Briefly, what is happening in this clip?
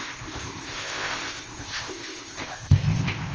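A cow feeding on freshly cut fodder grass in a trough.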